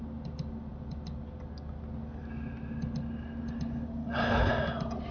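Scattered single clicks of a computer mouse and keyboard, over a steady low hum from the computer. About four seconds in there is a short breathy exhale.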